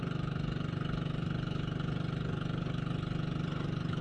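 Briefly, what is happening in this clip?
Outrigger boat's engine running steadily under way.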